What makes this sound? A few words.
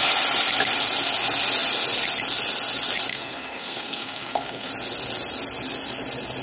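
frying oil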